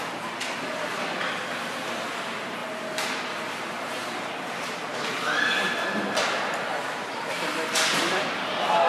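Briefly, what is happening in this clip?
Ice hockey game in an indoor rink: spectators' chatter and shouts, with a few sharp knocks from play against the boards.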